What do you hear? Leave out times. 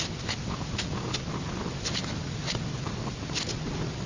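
Felt-tip pen (Monami Plus Pen 3000) drawing on paper.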